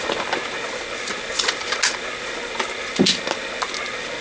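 Scattered light clicks and taps from paper cutout puppets on wooden sticks being handled against a paper backdrop, with a sharper click about two seconds in and a dull knock a little after three seconds.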